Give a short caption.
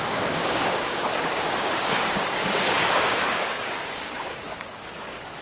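Ocean surf.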